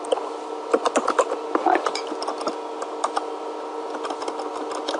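Computer keyboard typing: quick runs of keystrokes in the first two seconds, a lone keystroke a little after three seconds, then a pause. A steady hum runs underneath.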